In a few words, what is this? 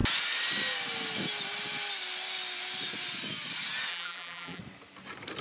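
wood handling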